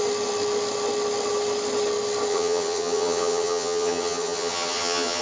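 Milling machine spindle running steadily with a spotting drill fitted, spotting a hole in an aluminium bracket; a steady tone holds over the motor's running noise.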